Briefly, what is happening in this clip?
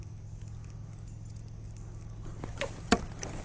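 Steady rush of a flowing stream around a kayak, with a few scattered sharp knocks and clicks.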